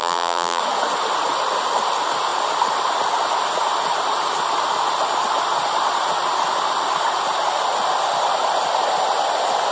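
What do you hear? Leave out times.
Womb-sound track for soothing babies.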